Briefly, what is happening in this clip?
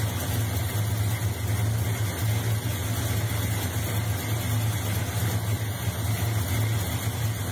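Valiant Charger's small-block Mopar V8, a 360 taken out to 371 cubic inches with a 280-duration, .474-lift cam, idling steadily.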